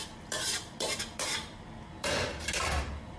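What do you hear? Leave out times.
Metal spoon clinking and scraping against a large aluminium cooking pot as macaroni is tipped in and spread over layered rice, in a run of irregular knocks.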